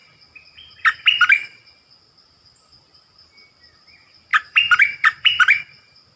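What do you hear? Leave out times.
Stripe-throated bulbul singing: short, quick bubbly phrases of a few notes each, mostly coming in pairs.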